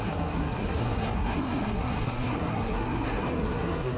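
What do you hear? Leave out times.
Sikorsky UH-60 Black Hawk helicopter flying low and descending to land, its rotor beating fast and steadily over the sound of its twin turboshaft engines, with a faint steady high whine.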